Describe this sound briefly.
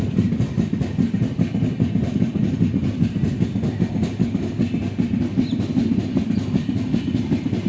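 Passenger train running along the track, heard from aboard: a steady rumble and clatter of the wheels on the rails.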